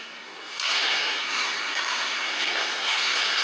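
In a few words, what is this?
referee whistle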